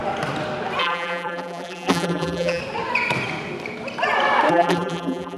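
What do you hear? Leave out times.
Volleyball being hit during a rally.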